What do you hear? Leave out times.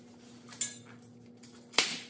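Plastic and foam packaging being pulled and crinkled off a metal bar stool frame, with irregular clicks and light knocks as the metal parts are handled. A faint steady hum runs underneath.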